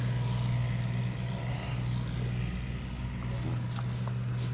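A steady low motor hum, unchanging throughout, with a few faint knocks about four seconds in.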